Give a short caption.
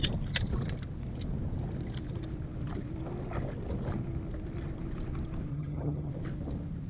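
Wind buffeting the microphone and choppy water slapping a drifting fishing boat's hull, with a faint steady hum underneath.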